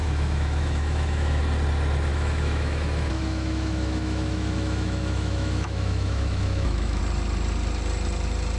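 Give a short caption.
Audi S1's 2.0 TFSI turbo four-cylinder engine idling steadily.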